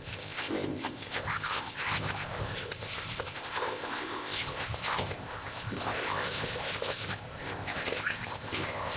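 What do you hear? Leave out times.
Wet sand-cement chunks crumbled by hand over a tub of water: gritty crumbling with pieces dropping and splashing into the water, and water trickling from the hands.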